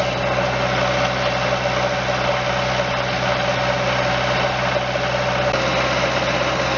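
Bobcat 825 skid steer's engine idling steadily, freshly started on ether after a boost.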